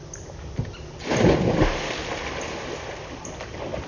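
A person jumping off a diving board into a swimming pool: a couple of light knocks from the board, then a big splash a little over a second in, with the water washing and settling after it.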